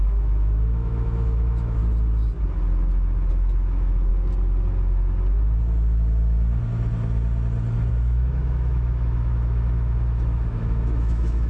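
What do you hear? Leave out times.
Diesel engine of a farm loader running loud and close, its speed rising and falling repeatedly for most of the clip before settling back to a steady run.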